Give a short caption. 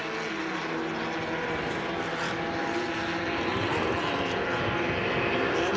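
Several 850 Promocional class race cars lapping the circuit. Their small engines run at high revs, and the engine notes overlap and shift in pitch as the cars change gear and pass by.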